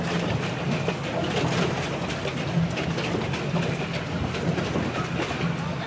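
Swan pedal boat's paddle wheel churning the water, a steady rattling clatter over a low rumble.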